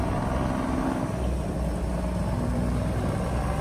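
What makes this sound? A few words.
boat engine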